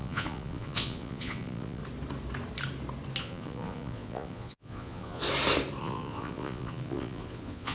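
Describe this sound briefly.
Close-up chewing and biting of sauce-coated dynamite shrimp, with frequent short wet mouth clicks and smacks over a low steady hum.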